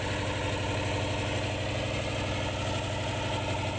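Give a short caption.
A sand-dredging boat's engine runs steadily under load, driving the suction pump that draws up sand and water.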